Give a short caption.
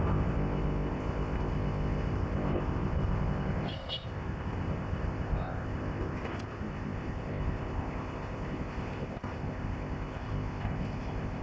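Heavy diesel truck engine running at low speed as a UD Quester multi-axle cargo truck manoeuvres.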